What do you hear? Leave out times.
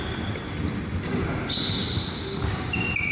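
Indoor badminton play: court shoes squeaking on the wooden floor in several drawn-out high squeals, with sharp racket strikes on the nylon shuttlecock.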